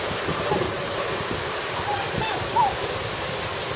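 A few short, faint bird calls that slide up and down in pitch, clustered a little after the middle, over a steady hiss of wind and water.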